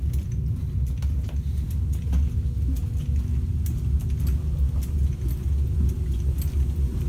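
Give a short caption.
Walking noise from a phone carried down a carpeted hallway: a continuous low rumble of handling and footfalls with scattered light clicks and jingles, over a steady faint hum.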